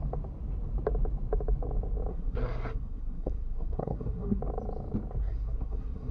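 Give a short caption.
A car creeping slowly, heard from inside the cabin.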